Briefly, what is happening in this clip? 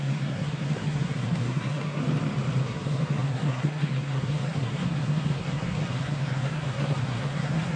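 Engine of a miniature railway locomotive running steadily, a low even drone that does not change in pitch.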